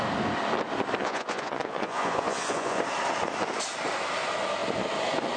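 A semi truck running in blizzard conditions, with strong wind buffeting and crackling on the microphone from about half a second in.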